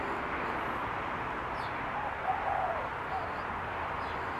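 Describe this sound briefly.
Spotted dove cooing.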